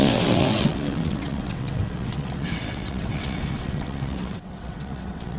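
A running engine hums steadily with a hiss, then drops off sharply about a second in. A low steady hum is left, with light scattered clicks.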